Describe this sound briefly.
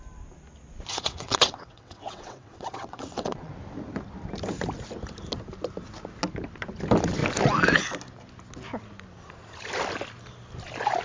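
A plastic Pelican kayak being paddled: irregular paddle strokes and water swishing.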